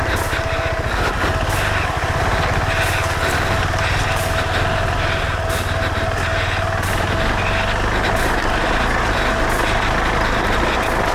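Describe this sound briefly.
A motorcycle running steadily under way.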